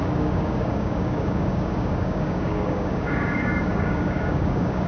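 Steady low rumbling outdoor background noise. About three seconds in, a brief faint high tone sounds over it.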